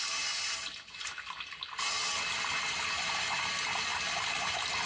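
Water pouring in a steady stream from the steam boiler's skim tapping into a steel bucket partly full of water. It weakens for about a second around a second in, then runs on steadily. It is the overflow while skimming a new boiler, carrying the manufacturer's oils off the water line.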